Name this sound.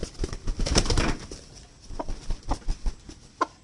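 chicken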